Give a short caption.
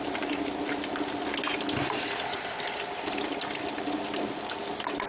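Several kittens chewing a mix of moist food and dry kitten kibble: a dense run of small crunching and smacking clicks, with a few sharper clicks.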